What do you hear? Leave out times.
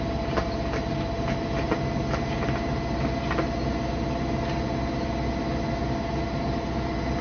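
Steady machine hum with one clear whining tone and a low rumble beneath it.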